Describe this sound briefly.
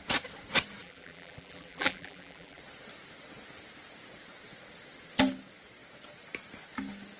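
Hand tools knocking and hammering on wood: irregular sharp strikes, several with a hollow ringing note.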